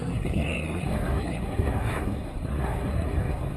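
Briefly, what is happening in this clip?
Wind from a paraglider's forward flight buffeting the camera microphone: a steady, loud low rumble of rushing air.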